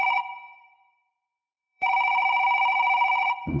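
Telephone ringing. The tail of one ring dies away, and after a pause of about a second a second ring of about a second and a half cuts off sharply as the call is answered.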